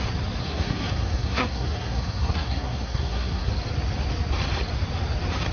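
Steady low rumble of wind on the microphone, with an unbroken high-pitched insect drone over it, and one short sharp rustle or click about one and a half seconds in.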